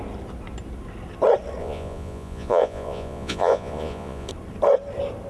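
A large black dog barking four times, about a second apart.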